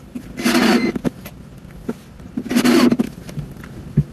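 Cordless drill-driver running in two short bursts, about a second in and about three seconds in, driving screws to fix a boat's freshwater pump down onto its wooden base.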